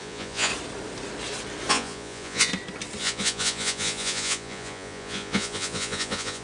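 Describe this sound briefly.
A tissue scrubbing and rubbing over a soldered circuit board to clean off solder flux.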